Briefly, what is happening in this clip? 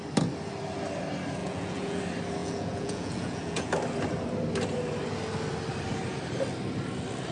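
Car on the move.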